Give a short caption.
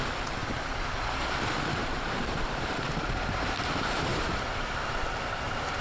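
Jeep driving slowly over snow on a forest trail, its engine and tyres heard under wind buffeting the microphone, with a few scattered clicks.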